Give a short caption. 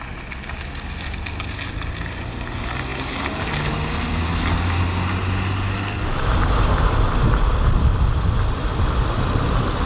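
A vehicle's engine pulls away and speeds up, its pitch rising.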